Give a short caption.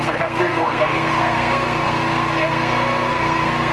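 A motor running steadily with a constant hum.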